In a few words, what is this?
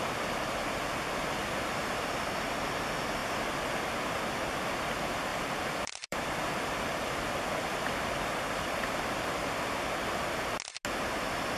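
background noise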